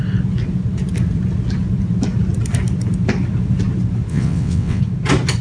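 Light, irregular metallic clicks and ticks from a Nobel dental torque wrench being handled and turned on its driver, over a steady low hum.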